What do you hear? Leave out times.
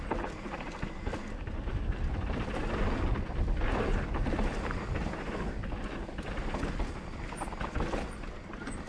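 Mountain bike descending a dirt trail at speed: tyre roar, wind rumble on the camera and scattered sharp knocks and rattles as the bike hits bumps.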